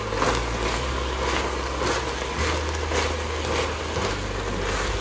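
Wooden spoon stirring minced beef and tomato pasta sauce over a low sizzle in an enamelled cast-iron casserole, each stroke scraping through the mince about twice a second.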